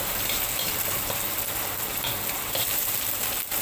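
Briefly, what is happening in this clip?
Stir-frying in a wok: chopped onion and aromatics sizzle in hot oil, and a metal spoon clinks and scrapes against the pan.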